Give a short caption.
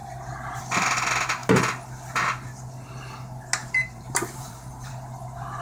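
Scattered plastic clicks and knocks as an APC Back-UPS ES 350 is handled and plugged in.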